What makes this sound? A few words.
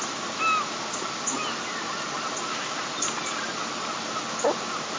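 bird flock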